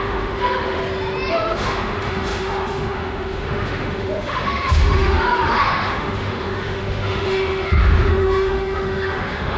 hilden, trampolino, sportzentrum
indoor freizeitaktivitäten
project: : res´onanzen - neanderland - social ambiences/ listen to the people - in & outdoor nearfield recordings